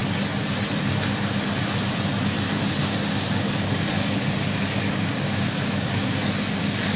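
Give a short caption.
Steady droning hum with a constant low tone, from the induction cooktop's cooling fan, under fried rice being stirred and turned with a spatula in a frying pan.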